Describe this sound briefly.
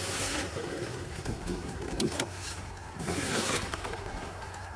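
Live crawfish being scooped out of a boat's hull with a plastic container and dumped into a plastic basket.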